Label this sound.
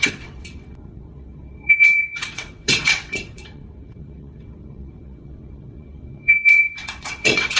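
shot timer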